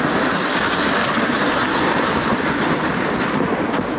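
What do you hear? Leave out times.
Ice-fishing sled loaded with gear, dragged over packed snow and ice: a steady scraping rush with scattered small knocks.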